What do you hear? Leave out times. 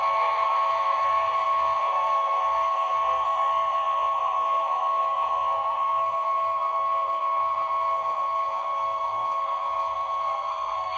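Lionel LionChief Plus O gauge GP-7 diesel locomotive, shell removed, running on the track.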